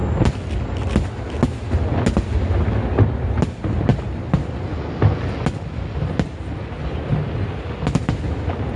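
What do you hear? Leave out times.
Aerial fireworks display: shells bursting one after another in a dense, continuous barrage of booms and sharp cracks, with a low rumble underneath.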